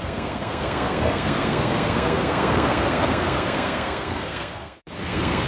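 Sea surf washing onto a pebble shore: the rush of a wave swells and then falls away, breaking off abruptly for a moment near the end.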